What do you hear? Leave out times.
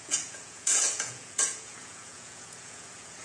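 Metal spoon stirring chicken and pork pieces in a nonstick pot.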